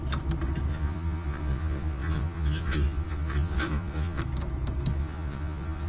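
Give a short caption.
Small metallic clicks and rattles of wire strippers and stiff copper wires being handled and stripped at an electrical box, over a steady low hum.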